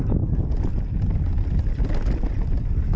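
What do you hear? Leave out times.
Mountain bike rolling fast down a dirt forest trail: wind buffeting the chest-mounted camera's microphone, tyres on dirt and the bike rattling and knocking over bumps.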